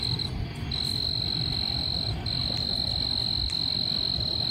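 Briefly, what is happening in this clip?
Steady high-pitched trill of night insects, running in long stretches with a few short breaks, over a faint low rumble.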